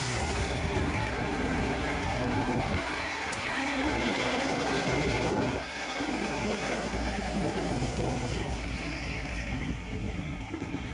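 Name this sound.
diesel locomotive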